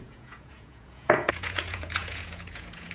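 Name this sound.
metal case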